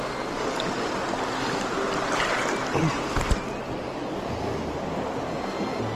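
Fast-flowing river water rushing over stones and shallow riffles, a steady rush, with a couple of brief knocks around the middle.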